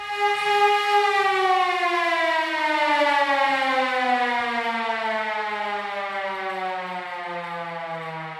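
A siren winding down: one long tone that starts suddenly, then falls slowly and steadily in pitch while fading.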